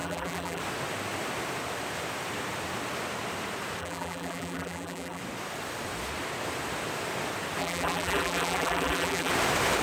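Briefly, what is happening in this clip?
Rushing whitewater of the South Fork Yuba River in flood, a steady hiss-like noise with no separate splashes.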